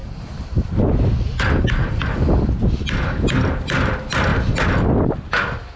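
Hand hammer striking a steel chisel held against brickwork, about ten sharp metallic blows, most of them coming quickly in the second half, chiselling out an old brick soldier course.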